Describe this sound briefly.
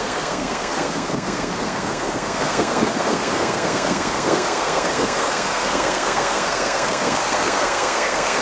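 River rapids rushing over rocks: a steady wash of whitewater, with wind on the microphone.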